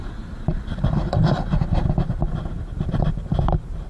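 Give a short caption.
Irregular sharp knocks and clicks, about seven of them, with some rubbing and scraping between, from hand tools and metal parts handled close by during a motorcycle puncture repair.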